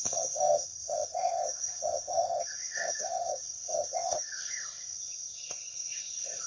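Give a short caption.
Spotted doves cooing.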